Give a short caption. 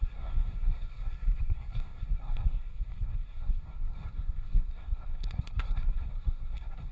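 Mountain bike rolling fast down a dirt singletrack, heard as a constant low rumble and wind buffeting on the rider-mounted camera's microphone, with a few sharp knocks as the bike rattles over bumps.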